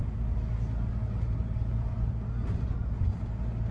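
Steady low rumble of a bus's engine and road noise, heard from inside the passenger cabin.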